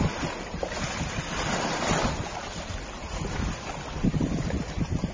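Ocean waves washing on a shore, the rush of surf swelling about one and a half seconds in, with gusts of wind buffeting the microphone.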